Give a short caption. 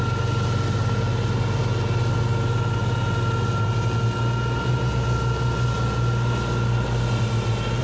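Tractor diesel engine running steadily under load, driving a rear-mounted flail mower through low brush and weeds. A steady high whine sits over the engine's low hum.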